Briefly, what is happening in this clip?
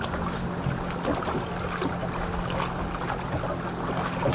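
Bass boat's electric bow trolling motor humming steadily, with scattered light clicks and water slaps at the hull.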